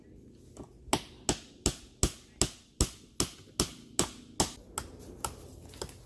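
Hammer driving a nail that fixes woven-wire fencing to a living tree trunk used as a post: a quick, even run of about a dozen strikes, roughly three a second, that stops about a second before the end.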